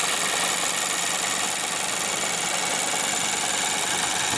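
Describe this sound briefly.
The 1.5 L SKYACTIV-G inline-four of a Mazda Roadster (MX-5, ND) idling steadily, heard close up from the open engine bay.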